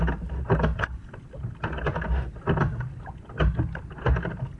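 Double-bladed kayak paddle dipping into the sea on alternate sides, each stroke a splash of water, coming about once a second.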